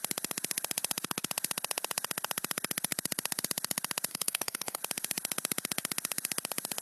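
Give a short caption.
Waterlase iPlus erbium dental laser firing on a tooth: a rapid, even train of sharp pops over a steady hiss.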